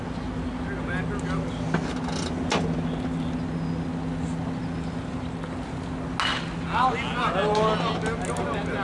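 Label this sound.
catcher's mitt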